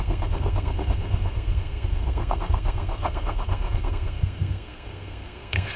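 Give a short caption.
Coloured pencil rubbing on sketchbook paper.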